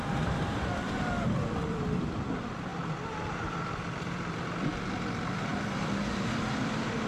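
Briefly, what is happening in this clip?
John Deere 6155R tractor's six-cylinder diesel engine running steadily under load while pushing snow with a front-mounted plow. A whine rises and falls in slow arcs several times as the engine and drive speed change.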